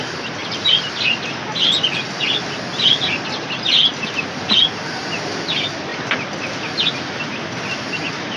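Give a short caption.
Chicks chirping.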